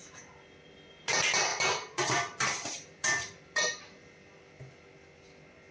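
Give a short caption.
Steel slotted spoon scraping and knocking against a steel plate and a metal pot as cooked rice is pushed off into the pot.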